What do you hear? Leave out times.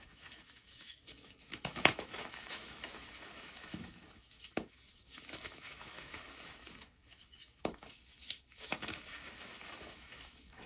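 Hands squeezing and crumbling lumps of powdery gym chalk in a tray of loose chalk: continuous soft crunching and rustling of powder, broken by irregular sharp cracks as lumps break apart.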